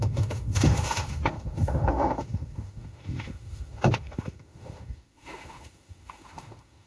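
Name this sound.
water splashing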